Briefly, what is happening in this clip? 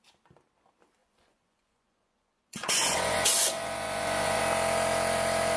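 Scattered light clicks and knocks as mats and grommet parts are handled at a grommet-attaching press.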